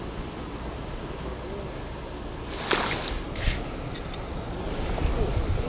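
Steady rush of water pouring from a small concrete outlet into a river. About two and a half seconds in come a couple of brief sharper sounds.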